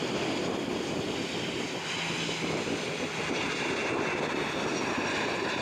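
Lufthansa Airbus A319's twin CFM56 turbofan engines running as the airliner rolls out along the runway after touchdown: a steady jet rumble with a faint high whine.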